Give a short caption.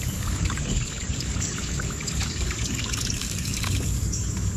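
Ambience on a fishing boat on a river.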